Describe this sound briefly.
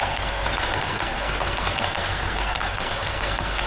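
HO-scale model Twilight Express passenger train running past on sectional track.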